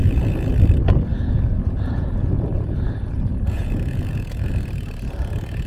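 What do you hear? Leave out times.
Wind buffeting the microphone of a road bike in motion, a heavy low rumble that fades steadily as the bike slows.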